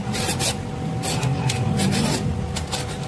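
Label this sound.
vegetable shredder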